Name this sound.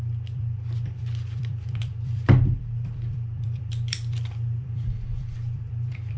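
reel disassembly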